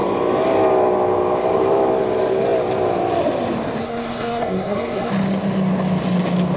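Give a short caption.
Tunnel-hull speedboat engine running hard at speed over a steady hiss of water and spray.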